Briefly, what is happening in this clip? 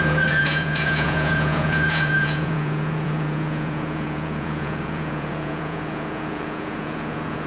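Gabion (hexagonal wire netting) machine running with a steady hum.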